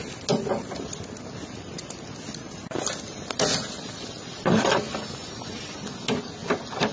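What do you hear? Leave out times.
Steel kebab skewers clinking and knocking against the metal charcoal grill as they are laid across it, in scattered sharp clicks.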